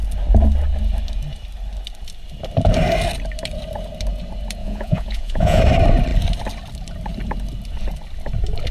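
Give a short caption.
Muffled underwater handling noise on a spearfisher's camera.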